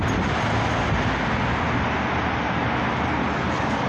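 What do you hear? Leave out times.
Steady road traffic noise from cars passing on a multi-lane city road.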